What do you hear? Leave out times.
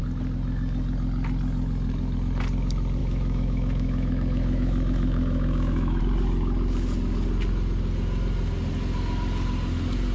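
Car engine running steadily at idle, a low steady hum.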